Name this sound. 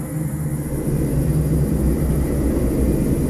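drone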